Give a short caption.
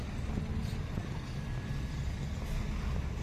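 Steady low rumble of heavy construction vehicles, such as a dump truck, running, with a few short sharp knocks.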